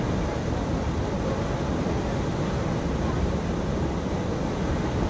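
A large waterfall's water pouring down a cliff, making a steady rushing noise.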